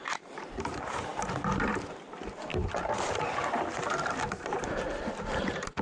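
Footsteps rustling and crunching through dry fallen leaves and twigs, with scattered sharp clicks and knocks of sticks being handled.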